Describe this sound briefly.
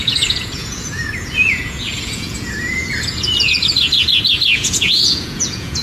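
Birds chirping and singing.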